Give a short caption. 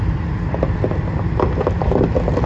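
Chevrolet Silverado pickup's engine running at low speed as the truck rolls slowly over gravel, with the tyres crunching and popping on the stones in scattered clicks over a steady low hum.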